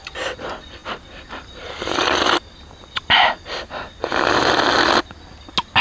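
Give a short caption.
Slurping broth straight from the edge of a bamboo tube of cooked eel and mushrooms: about five sucking slurps.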